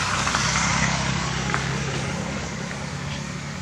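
A motor vehicle running, a steady low engine hum under a wash of road noise, loudest in the first couple of seconds and then slowly easing off.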